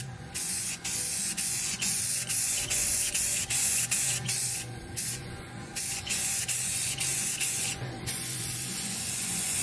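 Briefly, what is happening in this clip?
Aerosol spray can spraying clear coat.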